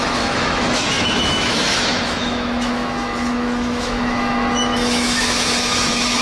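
Covered freight wagons rolling slowly over the rails of a ferry's enclosed train deck during shunting, with wheel-on-rail rumble and clatter. A steady low hum runs beneath it.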